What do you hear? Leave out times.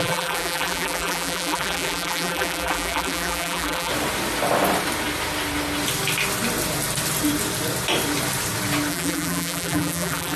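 Poori deep-frying in hot oil in a kadai: a steady, dense sizzle.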